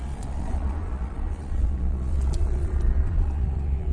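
Car engine and road rumble heard from inside the cabin, building in level, with a faint engine note slowly rising in pitch in the second half as the car gets moving.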